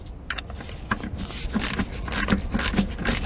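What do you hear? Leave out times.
Hand ratchet clicking in quick, even runs as it turns a bolt on the gearbox casing.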